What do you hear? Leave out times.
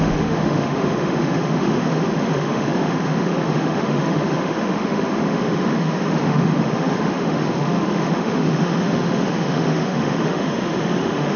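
Water gushing steadily out of concrete outfall pipes and splashing into the canal below, an even rushing noise.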